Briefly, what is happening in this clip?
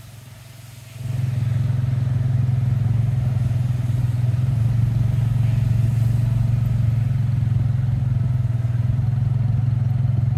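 Motorcycle engine pulling a tuk-tuk, heard from the passenger carriage.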